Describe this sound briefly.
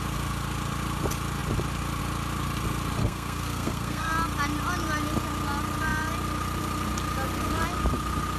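Vehicle engine and road noise heard from a moving vehicle.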